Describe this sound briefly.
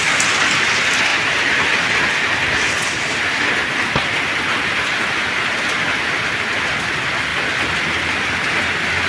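Steady rain falling: a continuous even hiss with occasional sharper ticks of single drops.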